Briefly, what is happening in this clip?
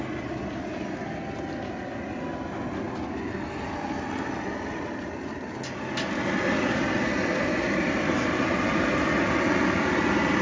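Long-handled propane torch burning with a steady hissing rush as it singes the hair and skin of a wild hog carcass.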